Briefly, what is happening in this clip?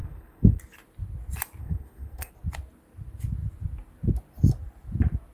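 Handling noise: irregular dull low thumps from hands moving the flash unit, with a few small sharp clicks as the old Leica flash's battery housing is fitted together.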